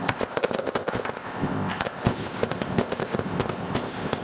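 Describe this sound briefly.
Fireworks display: aerial shells bursting in quick succession, a dense run of bangs and crackles with no break.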